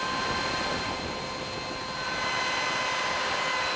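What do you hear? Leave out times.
Router with a 45-degree chamfer bit cutting a chamfer along the edges of a slot in Baltic birch plywood: a steady high motor whine over the rasp of the cut.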